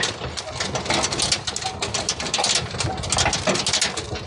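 Camel cart rattling as it is pulled at speed over a sandy track: irregular quick clicks and knocks from the metal frame and wheels over a low rumble.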